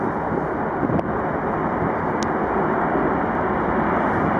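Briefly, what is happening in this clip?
B-1B Lancer's four afterburning turbofan jet engines at full afterburner power for a takeoff.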